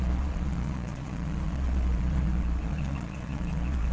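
A boat engine idling: a steady low drone that does not change. A faint, rapid, high ticking joins it about two and a half seconds in.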